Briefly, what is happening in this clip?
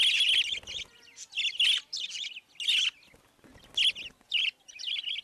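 A flock of budgerigars chirping in quick, short calls.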